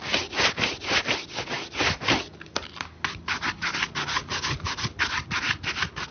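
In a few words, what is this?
shoe rubbing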